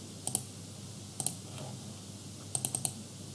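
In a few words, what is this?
computer mouse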